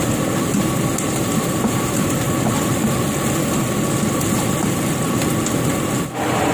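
Broccoli and cauliflower stir-frying in a pan on a gas stove: a steady sizzle, with light clicks and scrapes as a metal spatula stirs against the pan.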